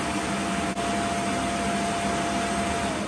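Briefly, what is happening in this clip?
DreameBot D10 Plus auto-empty station's suction motor running steadily, a rush of air with a steady whine, sucking the dirt out of the docked robot vacuum's dustbin into the station's bag.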